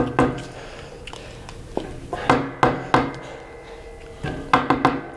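Sharp, hollow knocks or taps, each with a brief ringing tone. They come in three groups: two near the start, three around the middle and three more toward the end.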